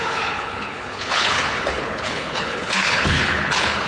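Ice hockey play along the boards: sharp clacks of sticks and puck, and a heavy thud against the boards about three seconds in.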